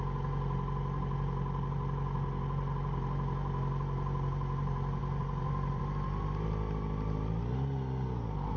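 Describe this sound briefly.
Yamaha motorcycle engine running at low town speed.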